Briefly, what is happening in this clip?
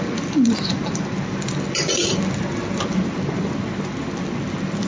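A few scattered light clinks of a steel spoon against metal cookware, over a faint steady hiss of dosa batter cooking on a hot tawa.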